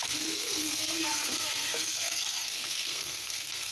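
Chopped onions sizzling in hot oil in a frying pan while a wooden spatula stirs them: a steady frying hiss with scattered small pops and crackles.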